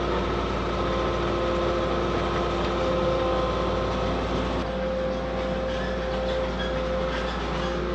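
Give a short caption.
Kato CL35 compact track loader's diesel engine running steadily under load as it carries and lowers a log.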